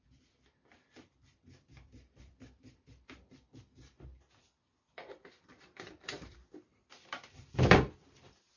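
A plastic screw cap being twisted onto a small plastic fuel bottle, making a run of faint small clicks. This is followed by handling noise and a louder cloth rub and knock about seven and a half seconds in, as the bottle is wiped with a rag.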